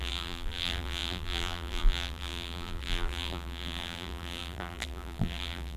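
Hand-held eraser rubbing across a whiteboard in quick back-and-forth strokes, wiping off marker writing, about three swishes a second. The strokes fade out near the end, and a couple of light clicks follow.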